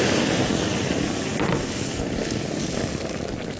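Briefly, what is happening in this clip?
Meat broth being poured through a strainer into a pot: a steady rush of splashing liquid that tapers off.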